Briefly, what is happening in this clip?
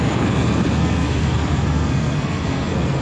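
Car engines running and revving inside an enclosed underground roadway, a steady rumble with changing rev pitches.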